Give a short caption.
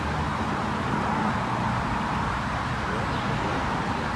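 Steady outdoor background noise: an even hiss with a faint low rumble, with no clear single event.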